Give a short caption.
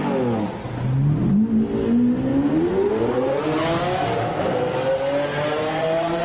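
Hyundai Santro hatchback's engine revving hard.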